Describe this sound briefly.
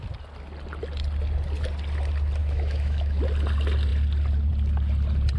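Wind buffeting the microphone.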